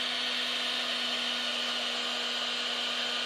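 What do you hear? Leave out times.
Powerbor PB100E FRV magnetic drill's 1700 W motor running with a steady whine while its annular cutter bores steel plate.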